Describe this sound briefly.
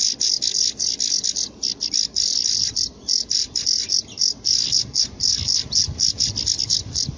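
Saffron finch nestlings begging: an unbroken stream of rapid, high-pitched cheeps.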